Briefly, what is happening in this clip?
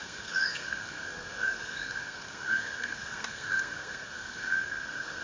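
Forest ambience.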